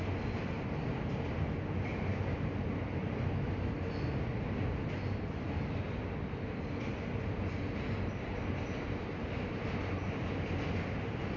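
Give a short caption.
The running noise of an R160A subway car at speed, heard from inside the car.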